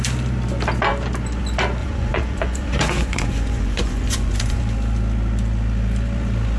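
Kubota KX121-3 mini excavator's diesel engine running steadily, with a scatter of sharp knocks and cracks as the bucket grabs a sawn log and lifts it. The loudest knock comes a little over two and a half seconds in.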